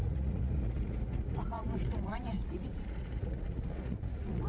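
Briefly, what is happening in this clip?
Lada Niva engine droning steadily, heard from inside the cabin as the car bounces over a rough, muddy dirt road, with clicks and knocks from the body.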